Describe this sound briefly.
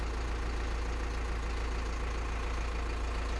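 Zetor Forterra 150 HD tractor's four-cylinder diesel engine idling steadily, heard from inside the cab.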